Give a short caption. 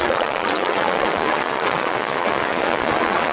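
Fast-flowing, muddy river water rushing steadily.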